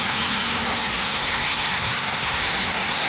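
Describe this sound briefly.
Light super stock pulling tractor's turbocharged alcohol-burning engine running flat out under load.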